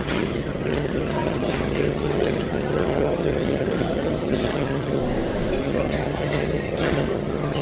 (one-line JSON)
{"title": "Centre, Ottignies-Louvain-la-Neuve, Belgique - University restaurant", "date": "2016-03-11 13:01:00", "description": "The noisy ambience of an university restaurant. Students can find here cheap but good foods.", "latitude": "50.67", "longitude": "4.61", "altitude": "117", "timezone": "Europe/Brussels"}